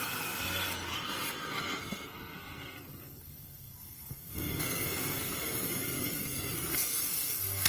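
Gas cutting torch hissing steadily as it cuts steel, weaker for about a second and a half midway, then shut off abruptly near the end.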